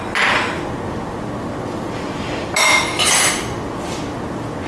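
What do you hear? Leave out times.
Metal cutlery clinking against ceramic plates.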